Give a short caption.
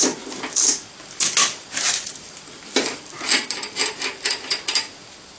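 Metal hand tool working the hub of a lawn mower's rear drive wheel.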